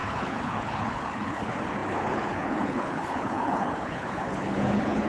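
Steady city street ambience: a continuous hum of distant road traffic with faint, indistinct voices of passers-by.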